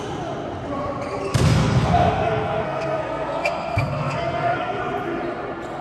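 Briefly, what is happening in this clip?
Volleyball rally in a large gym: several sharp hits of the ball.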